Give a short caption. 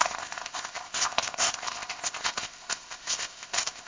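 Plastic Lego bricks clicking, snapping together and clattering as they are handled and pressed onto each other, sped up to triple speed into a rapid, irregular patter of small sharp clicks.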